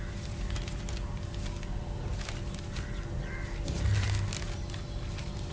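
Crows cawing faintly several times over a steady low hum, with a short low thud a little past the middle.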